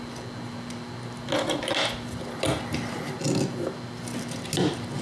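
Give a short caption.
Irregular clicks and taps of small metal parts and an Allen key being handled against a paintball marker's frame, scattered through with several sharper knocks, over a faint steady hum.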